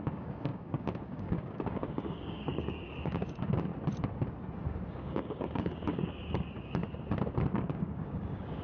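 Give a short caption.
Fireworks display: aerial shells bursting in a dense, continuous run of bangs and crackling.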